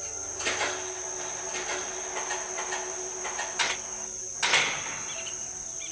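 Rusty iron sliding bolt on a metal gate worked back and forth by hand: metal scraping and rattling with sharp clanks, the loudest about four and a half seconds in.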